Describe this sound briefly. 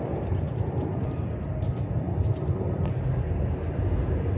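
Steel hex nuts clicking and rattling as they are spun by hand onto a threaded bolt.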